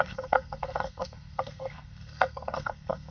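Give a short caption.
Water buffalo grazing: quick runs of ripping and crunching as it crops and chews grass, with short pauses between bouts.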